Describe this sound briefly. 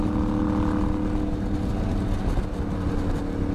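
Benelli TRK 502X parallel-twin motorcycle engine running steadily while riding at road speed.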